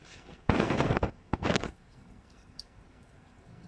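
European hedgehog eating snails, with two short bursts of crunching in the first two seconds.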